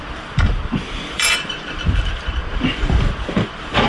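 Glassware being handled on a glass-topped table: a dull knock, then a sharp glass clink about one and a half seconds in that rings briefly, followed by softer knocks as a glass soda bottle and glass mug are moved and set down.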